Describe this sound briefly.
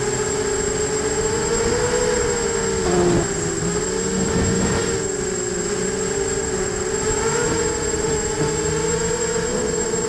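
FPV hexacopter's electric motors and propellers whining as heard from its onboard camera.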